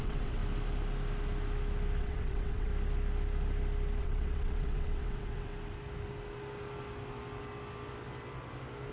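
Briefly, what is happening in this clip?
Carrier Performance Series heat pump outdoor unit running.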